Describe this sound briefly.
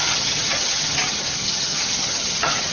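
Vegetables sizzling in hot ghee in an aluminium kadhai: a steady frying hiss, with a few light clicks of a steel ladle against the pan.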